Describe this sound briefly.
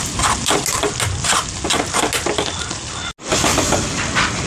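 Instant noodles cooking in a metal kadai of boiling masala water: a steady bubbling hiss.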